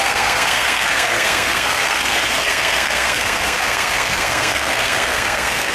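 Large concert crowd applauding and cheering: a steady, dense wash of clapping that eases off slightly toward the end.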